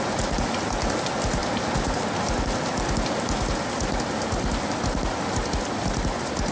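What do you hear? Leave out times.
Hoofbeats of a galloping horse, a rapid, even rhythm of thuds, over the steady hiss of falling rain.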